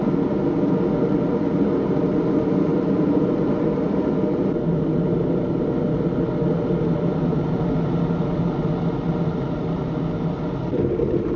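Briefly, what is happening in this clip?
Electric kettle heating water: a steady rushing hum that starts abruptly as it switches on and runs on without a break.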